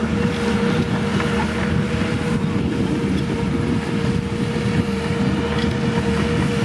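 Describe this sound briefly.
Caterpillar bulldozer's diesel engine running steadily as the dozer works.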